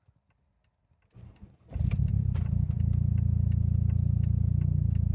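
Turbocharged car engine starting, heard from inside the cabin: a brief faint crank about a second in, then it catches and settles into a steady idle.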